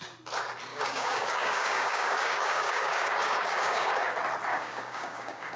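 Congregation applauding: a few scattered claps at first, building about half a second in to full, steady applause that fades away near the end.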